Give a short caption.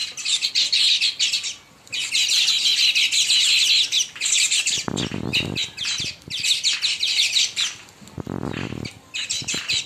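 A flock of baya weavers chattering in bouts of rapid, high chirps, with short quieter gaps between the bouts.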